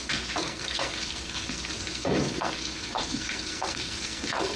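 Bacon sizzling in a frying pan on a stove, with a utensil scraping and tapping against the pan several times. The loudest scrape comes about halfway through.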